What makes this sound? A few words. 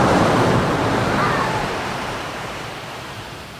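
ocean waves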